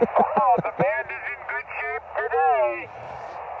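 Another amateur station's voice, laughing and talking, received on 10-meter single sideband through the Yaesu FT-818's speaker, thin and narrow over a steady band of receiver hiss. The hiss and voice cut off just before the end as the operator keys up to reply.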